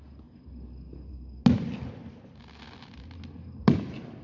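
Two aerial firework shells bursting about two seconds apart, the first a little under two seconds in. Each is a sharp bang followed by a fading rumbling echo.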